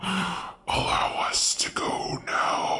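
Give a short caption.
A person whispering in a breathy, raspy voice, in several phrases with short breaks.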